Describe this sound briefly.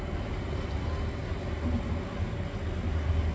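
Engines running at a distance, a steady low drone without change.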